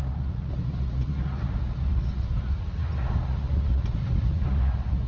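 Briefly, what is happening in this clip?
Steady, loud low rumble of wind buffeting a shotgun microphone in its furry windscreen.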